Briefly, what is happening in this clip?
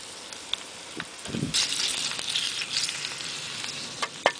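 Sliced onion, red pepper and garlic sizzling in a stainless steel mess tin on a camp stove, with a metal spoon stirring and scraping against the tin.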